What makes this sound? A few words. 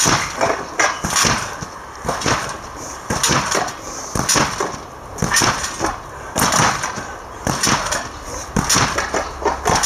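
bike landing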